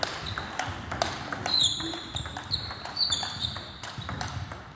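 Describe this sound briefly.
Table-tennis rally.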